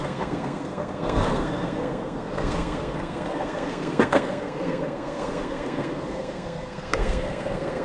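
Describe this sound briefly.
Longboard wheels rolling on asphalt: a steady rumble, broken now and then by short knocks as the board runs over bumps and the rider's foot pushes off the road.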